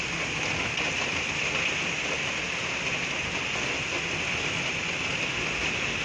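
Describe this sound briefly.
Heavy rain pouring down steadily.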